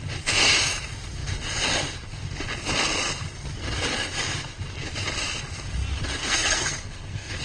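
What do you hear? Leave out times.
Snowboard sliding down a groomed piste.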